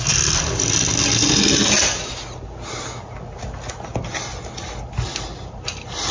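A utility knife blade drawn through textured wallpaper, a scratchy slicing for about two seconds. After that, faint paper rustles and light ticks as the cut strip is handled and peeled back.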